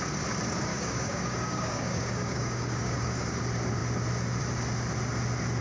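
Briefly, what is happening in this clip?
Steady, loud drone of the floating crane's machinery running during grab-bucket coal loading, with a strong low hum.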